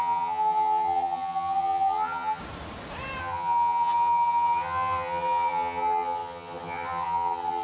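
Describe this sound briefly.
Cats yowling at each other in a face-off: long, wavering wails that rise and fall in pitch, one after another with hardly a break. These are threat yowls of a standoff before a fight.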